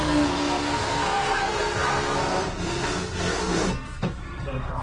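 Snowmobile engine revving, its pitch rising and falling, then dying away about four seconds in.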